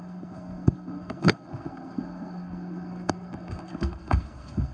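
Footsteps walking across a hard tiled floor, several uneven thumps a second or so apart, over a steady low hum.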